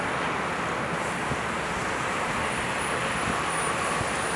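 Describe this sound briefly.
Steady, distant jet engine noise from a Boeing 787-9 Dreamliner rolling along the runway, heard as an even rush with a low hum underneath.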